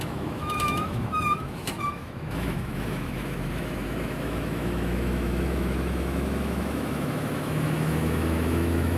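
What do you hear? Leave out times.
Bus engine heard from inside the cabin while driving, its pitch rising and falling as it pulls.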